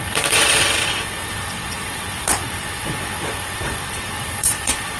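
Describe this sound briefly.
Plastic K'nex pieces being handled and snapped together.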